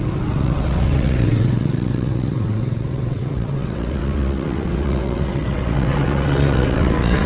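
Motorbike engines and street traffic passing, with one motorbike drawing closer and growing louder near the end.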